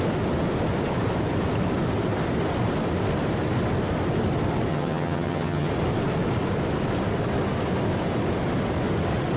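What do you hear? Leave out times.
Muddy floodwater pouring over a low limestone waterfall and sheeting across the rock ledge: a loud, unbroken rush of water.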